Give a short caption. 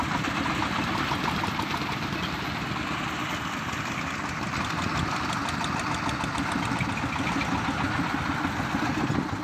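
Engines of mobile rice-mill vehicles running as they drive slowly across a grass field, a loud steady sound with a fast even pulse.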